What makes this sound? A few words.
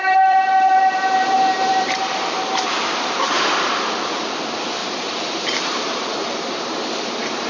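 rain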